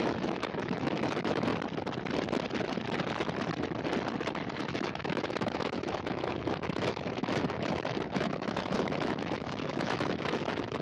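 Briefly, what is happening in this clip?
Steady wind rush buffeting the microphone of a camera on a motorcycle moving at highway speed, a loud, even roar with no breaks.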